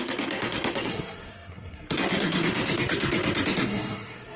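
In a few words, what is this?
assault rifle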